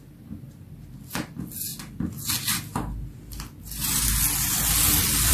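Paper masking tape being peeled off a cotton towel: a few small crackles, then, about three and a half seconds in, one long continuous rasping rip as the strip comes away.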